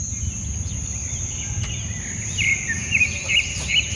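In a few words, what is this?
rooster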